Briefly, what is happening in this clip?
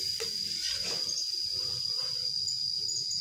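A steady high-pitched trill, typical of a cricket, with a metal spatula clinking and scraping in a wok a few times as it stirs.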